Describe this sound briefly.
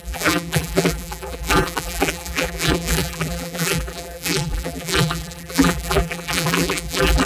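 Thick slime being stretched, pressed and folded by hand: a dense run of small crackling pops and tearing sounds.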